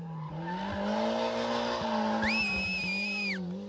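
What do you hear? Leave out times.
Rally car's engine revving up and down as it takes a roundabout.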